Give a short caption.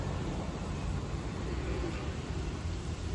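Steady low rumble of street traffic.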